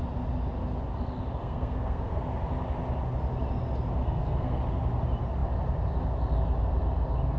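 Canadian Pacific train's diesel locomotives rumbling steadily, growing slowly louder, with a few faint bird chirps above.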